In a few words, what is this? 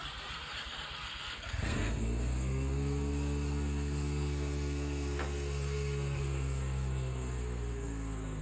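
rotary engine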